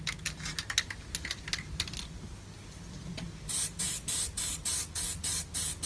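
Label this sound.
spray can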